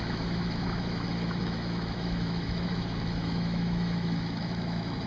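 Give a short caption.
An engine running steadily with a low hum.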